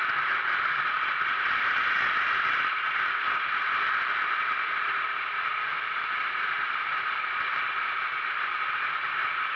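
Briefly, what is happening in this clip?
Sodi RT8 racing kart's 390cc single-cylinder four-stroke engine running hard at racing speed, with wind and chassis noise, heard from a camera mounted on the kart.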